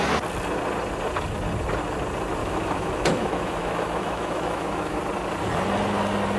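M151 military jeep's four-cylinder engine running steadily, its note stepping up in pitch about five and a half seconds in. There is a single short click near the middle.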